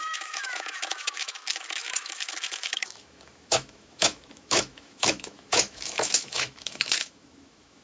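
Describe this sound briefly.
Slime being squeezed, pressed and pulled by hand, making sticky clicks, pops and crackles in quick runs.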